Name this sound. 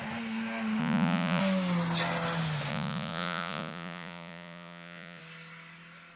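rally car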